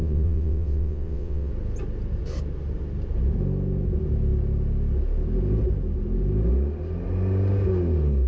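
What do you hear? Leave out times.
Rally car engine running while the car is held stationary at the stage start, heard from inside the cabin.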